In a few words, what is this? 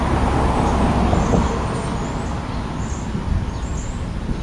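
outdoor ambience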